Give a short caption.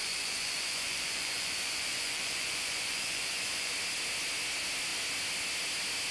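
Blade 180 QX micro quadcopter's electric motors and propellers in flight, a loud steady high-pitched whine heard close up through the quad's own onboard camera.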